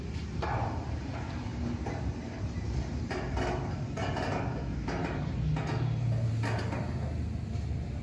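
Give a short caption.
Repeated metal clinks and knocks as steel feed-support rods and bolts are fitted onto a 4-foot satellite dish, over a steady low hum.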